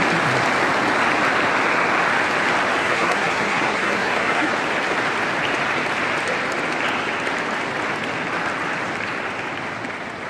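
Audience applauding, a dense steady clapping that slowly tapers off over the last few seconds.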